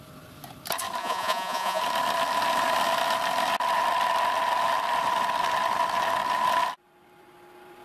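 Milling machine spindle driving an end mill into a metal pump-body casting: a steady whine over the hiss of the cut, starting about a second in and cutting off suddenly about seven seconds in, after which only a faint hum remains.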